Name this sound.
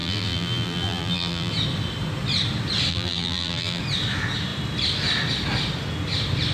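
parakeet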